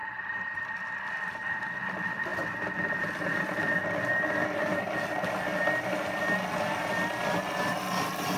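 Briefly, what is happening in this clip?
Thermomix TM6's motor spinning its blade at speed 8, blending cooked vegetables into a cream soup.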